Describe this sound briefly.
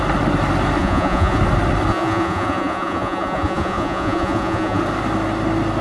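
Tractor's diesel engine running steadily while pulling a disc harrow through a flooded, muddy paddy.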